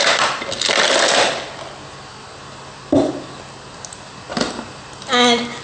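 Ice cubes poured from a plastic jar, rattling out in two quick pours within the first second and a half. A single sharp knock follows about three seconds in.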